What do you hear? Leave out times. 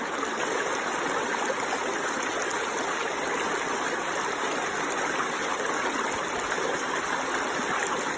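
Shallow rocky stream running and spilling over a low rock ledge into a pool, a steady splashing water sound.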